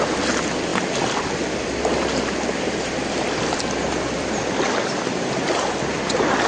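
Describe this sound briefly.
Steady rush of a shallow river running over rocks, with scattered knocks and splashes of footsteps wading through the water and stepping on stones.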